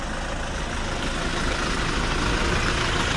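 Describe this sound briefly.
A motor vehicle passing close by.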